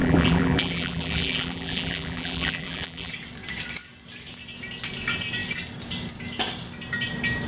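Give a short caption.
Oil heating in a wok over a gas burner, with a steady hum underneath.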